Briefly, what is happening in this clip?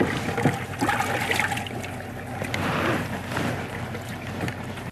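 Water splashing and sloshing in a bass boat's livewell as hands reach in among the fish.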